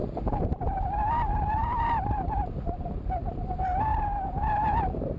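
Wind rushing over the microphone of a handlebar camera on a moving bicycle, with two long, high, wavering whines, each over a second long, near the start and about the middle.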